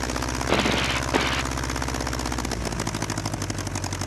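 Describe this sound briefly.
1946 Aeronca Champ's small flat-four engine running at idle while the plane taxis, a steady, fast, even pulsing.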